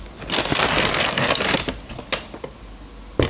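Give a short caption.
Brown paper takeaway bags rustling and crinkling in bursts as cups and food boxes are lifted out, with sharp knocks of cardboard and plastic containers set down on a table.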